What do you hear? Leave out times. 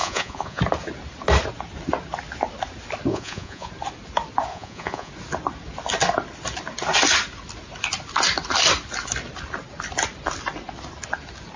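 A dog biting and chewing crunchy crispbread: an irregular run of dry, crackling crunches.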